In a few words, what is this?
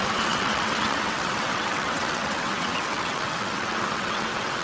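outdoor ambience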